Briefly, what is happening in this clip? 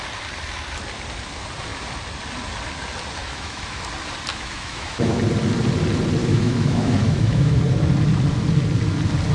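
Steady splashing hiss of a pond's fountain jet falling back onto the water, with wind rumbling on the microphone.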